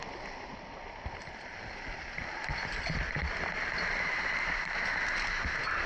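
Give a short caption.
Waterfall water rushing and splashing, with wind buffeting the microphone in uneven low thumps and a few small knocks.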